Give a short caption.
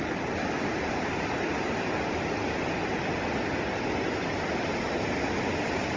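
Surf breaking along a wide sandy beach, heard as a steady, even hiss with no distinct individual wave crashes.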